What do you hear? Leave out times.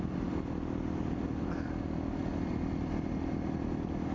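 Suzuki DR650 supermoto's single-cylinder engine running steadily at highway cruising speed.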